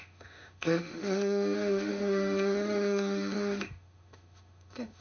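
Free lip buzz without a mouthpiece: a brass player's lips buzz one steady, uninterrupted pitch for about three seconds, starting about a second in. Steady clicks about every 0.6 seconds keep the beat underneath.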